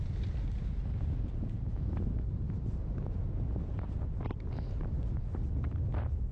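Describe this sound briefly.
Wind buffeting the microphone of a camera carried down a ski slope.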